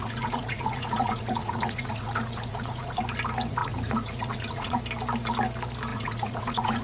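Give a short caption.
Water jets of a small hummingbird fountain splashing and dripping in a steady patter of falling drops, with a low steady hum underneath.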